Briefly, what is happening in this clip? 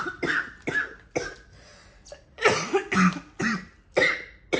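A woman coughing in two fits of short coughs.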